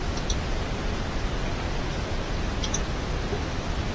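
Low, steady room noise from an open microphone, with two brief clusters of faint clicks, one about half a second in and one near three seconds.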